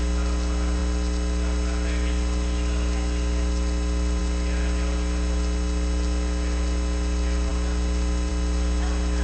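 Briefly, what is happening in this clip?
Steady low electrical mains hum.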